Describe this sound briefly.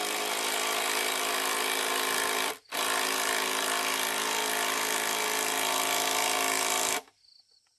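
Cordless drill driving screws into timber in two long runs.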